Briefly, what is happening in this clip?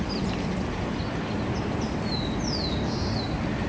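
Steady low hum of distant city traffic.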